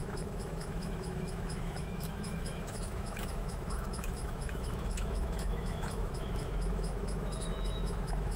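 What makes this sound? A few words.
insect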